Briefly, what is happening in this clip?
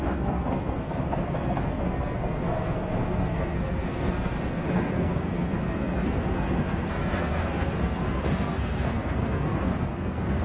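A long freight train's tank cars and covered hoppers rolling past close by: a steady rumble of steel wheels on the rails that goes on without a break.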